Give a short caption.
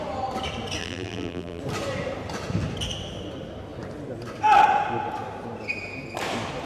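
Badminton play in a large, echoing sports hall: a run of sharp racket hits on shuttlecocks through the whole stretch, mixed with short, high shoe squeaks on the court floor.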